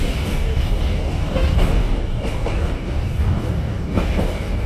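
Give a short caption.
Heavily loaded container freight train rolling past, its wagon wheels clacking over the rail joints over a steady low rumble.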